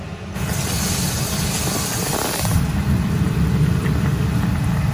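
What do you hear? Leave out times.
Pot boiling on a gas stove, a steady low rumble.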